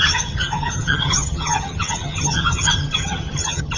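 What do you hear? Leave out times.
African wild dogs twittering: a dense run of short, high chirping calls from the pack as it harries a sable antelope.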